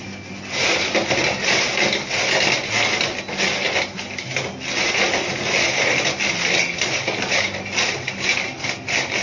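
Paper towels rustling and crumpling as they are pressed and rubbed over fried french fries on a steel tray to blot off the oil: an irregular crackly rustle that starts about half a second in.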